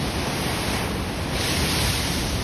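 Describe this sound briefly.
Rough sea surf breaking against rocks and a concrete seawall, with wind buffeting the microphone. The noise swells several times as bigger waves break.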